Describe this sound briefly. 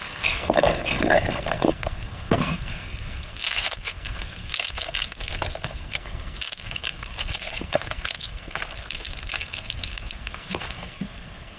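Hands breaking apart a garlic bulb, its papery skins crackling and crinkling, with cloves and red chilies dropping into a mortar as short clicks and taps.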